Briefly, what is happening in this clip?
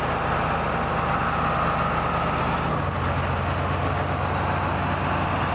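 John Deere 8410 tractor's six-cylinder diesel engine idling steadily.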